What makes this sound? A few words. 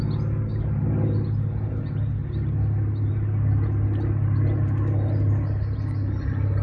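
songbird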